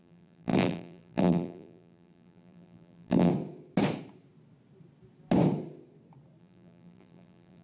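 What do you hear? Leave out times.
Seven AR-15 rifle shots fired one at a time at an uneven pace, each with a short echo off the indoor range.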